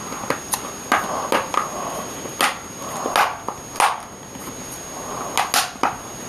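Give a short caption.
Back cover of a Google Nexus 7 (2012) tablet being pressed on around its edge, its plastic clips snapping into place in a string of sharp, irregular clicks.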